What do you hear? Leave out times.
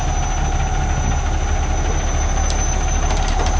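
A large engine running steadily, with a deep rumble and a thin, constant high whine above it.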